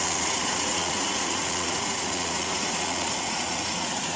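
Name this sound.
combine harvester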